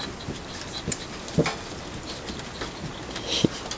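Toy poodle puppies shuffling about on a quilt: quiet scuffling and light ticks, a few soft knocks, and brief faint high peeps from the puppies.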